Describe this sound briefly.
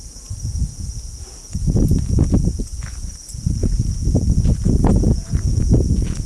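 Wind buffeting the microphone in irregular low rumbling gusts, with a faint steady high whine underneath.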